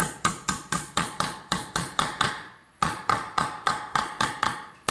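Hammer tapping a ball bearing down into its bore in the tractor's steel housing, quick metallic blows at about five a second, each with a short ring. The taps come in two runs with a brief pause about two and a half seconds in, driving the bearing home to act as a makeshift ring seal.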